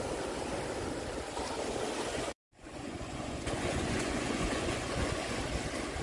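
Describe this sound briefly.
Ocean surf washing up the beach with wind rumbling on the microphone, a steady rush of noise.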